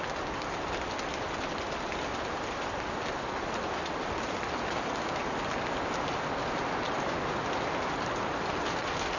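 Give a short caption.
Steady rain falling on tree leaves, an even dense hiss with scattered individual drop hits.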